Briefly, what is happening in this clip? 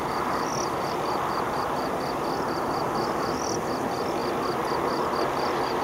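Steady distant aircraft engine noise from airliners taxiing on the airfield, with a cricket chirping in a fast, even rhythm throughout.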